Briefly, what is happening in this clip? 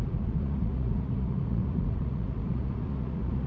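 Steady low rumble of a car's road and engine noise heard inside the cabin while it cruises along.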